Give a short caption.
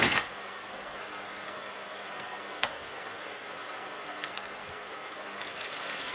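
Sewing machine stitching in short runs.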